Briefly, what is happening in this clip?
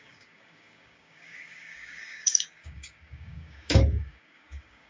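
Plastic building bricks handled and pressed together: scattered sharp clicks and clacks of hard plastic pieces.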